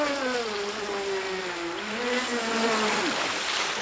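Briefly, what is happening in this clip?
Remote-controlled speedboat's battery-powered electric motor whining as the boat runs across the water, its pitch rising and falling with the throttle.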